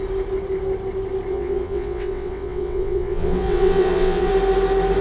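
Small river ferry's engine running with a steady hum. About three and a half seconds in it grows louder, with more noise, for the last two seconds.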